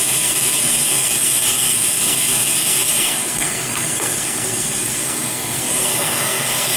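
A faint steady hiss that dips for a couple of seconds midway, with two faint clicks about three and four seconds in.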